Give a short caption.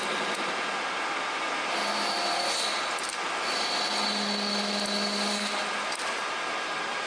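CNC lathe machining a spinning crankshaft: a steady mechanical whir.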